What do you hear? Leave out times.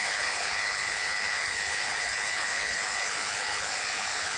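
Electric dog-grooming clippers running steadily as they cut through a long coat around the head and under the chin, a constant hum with no break.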